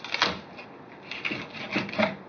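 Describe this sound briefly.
Knife or cleaver chopping on a wooden cutting board.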